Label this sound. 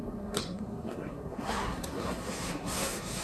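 paper towel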